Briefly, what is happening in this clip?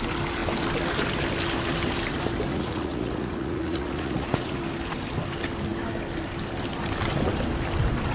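Small waves lapping and washing against a rocky seashore, with a faint steady hum underneath.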